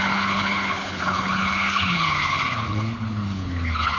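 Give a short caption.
Rally cars driven hard through corners, engines revving up and down through the gears while the tyres skid and squeal on the road.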